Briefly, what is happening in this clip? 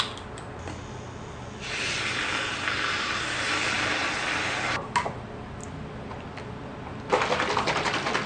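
A drink being mixed in a glass: a glass straw stirring and clinking against the glass in two spells.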